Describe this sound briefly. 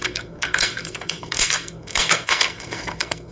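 Hard parts of a Nelspot 007 pump paintball marker clacking and clicking as it is put back together by hand.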